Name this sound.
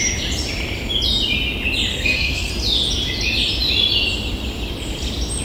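birds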